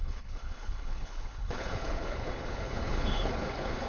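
Heavy wind rumbling and buffeting on the microphone. It grows fuller and louder about halfway through.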